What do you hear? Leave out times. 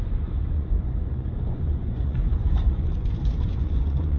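Cabin noise of a 2009 Toyota 4Runner V6 driving along a trail: a steady low rumble of engine and road, heard from inside the car.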